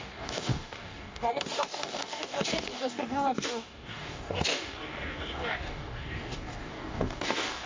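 Gunfire: sharp cracks, some in quick runs of several shots a second, heard from inside a car, with men's voices shouting over it.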